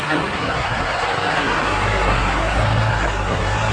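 Ram 3500's Cummins diesel engine pulling the heavy truck through a shallow pond, with water rushing and splashing around the tyres. The engine grows louder about two seconds in.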